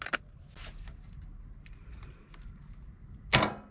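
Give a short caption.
Hand tools and metal battery hardware being handled while a battery is hooked up.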